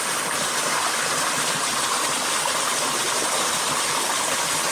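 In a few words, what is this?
running water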